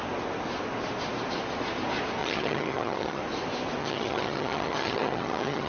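Chalk scratching on a blackboard in short faint strokes while a drawing is sketched, with two sharper taps of chalk on the board about two and a half seconds apart.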